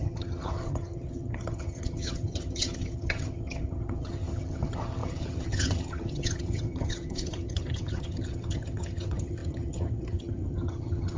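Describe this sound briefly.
Maltese dog eating raw cucumber pieces from a bowl: scattered crunches and chewing clicks, a few louder bites among them, over a faint steady hum.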